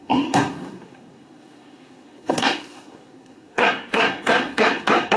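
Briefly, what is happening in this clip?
Hammer blows tapping the intermediate gear shaft through an LT230 transfer case to drive the tight shaft home.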